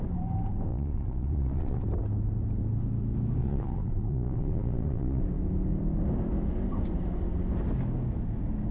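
Subaru WRX STI's turbocharged flat-four engine pulling hard, heard from inside the cabin, its note rising and falling several times as the car accelerates and slows on track, with wind and road noise underneath.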